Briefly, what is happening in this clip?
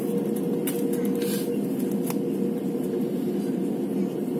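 Steady low hum of an Airbus A320-family airliner's engines at low power heard inside the passenger cabin as it rolls slowly along the runway before the takeoff roll, with no rise in power.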